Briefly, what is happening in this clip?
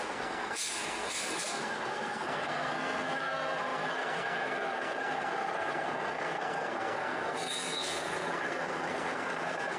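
1985 White front-loader garbage truck running, with a steady high whine over the engine.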